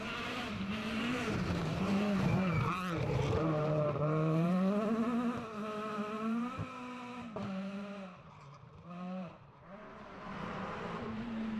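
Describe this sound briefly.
Peugeot 208 rally car's engine revving hard as it passes and pulls away, its pitch climbing and dropping with each gear change.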